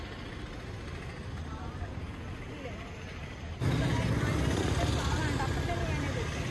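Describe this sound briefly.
Road traffic heard while riding a scooter.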